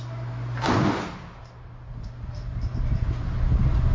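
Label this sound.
pistol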